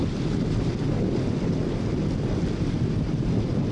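Strong wind buffeting a phone's microphone during a desert rainstorm: a steady, heavy low rumble.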